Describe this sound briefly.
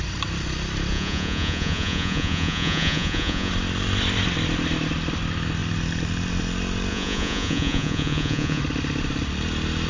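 Off-road trail motorcycle running under way, its engine pitch rising with the throttle and dropping back again several times.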